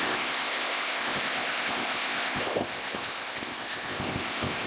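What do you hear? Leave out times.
Fast mountain river rapids rushing: loud, steady white-water noise.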